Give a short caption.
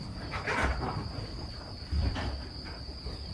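A faint, steady high-pitched whine over a low rumble.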